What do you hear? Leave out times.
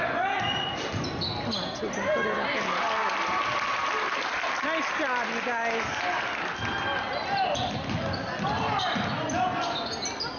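Gym sounds of a basketball game in play: a ball dribbling and bouncing on the hardwood court under a constant hubbub of spectator voices in a large hall.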